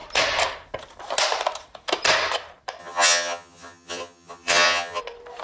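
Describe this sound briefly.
Plastic toy pistol being handled and worked: a string of plastic clicks and clacks.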